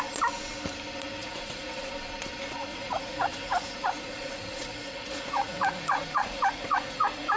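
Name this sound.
bird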